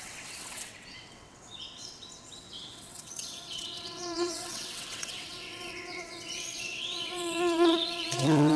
Lithuania, Utena, the flight of the bumblebee
microphone follows the bumblebee
4 June 2011, ~18:00